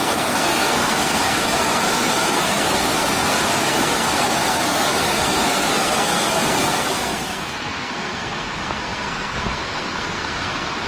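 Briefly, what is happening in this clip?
Mountain stream cascading over rocks: a steady rush of running water.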